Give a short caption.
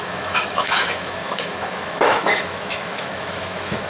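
Irregular clicks and light knocks of small die-cast toy cars being picked up, pushed and set down by hand.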